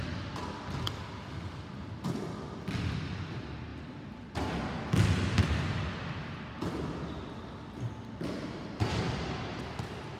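Basketball bouncing on a hardwood gym floor between jump shots: irregular thuds every second or so, each echoing in the large gym.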